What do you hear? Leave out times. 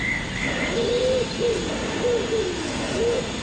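A pigeon cooing.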